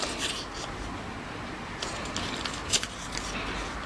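Scrap paper being handled, rustling faintly, with a few light clicks and one sharper click about three seconds in.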